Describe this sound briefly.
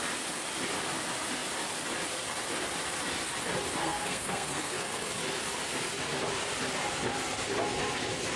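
Steam locomotives 34067 Tangmere and 70000 Britannia double-heading a train slowly past.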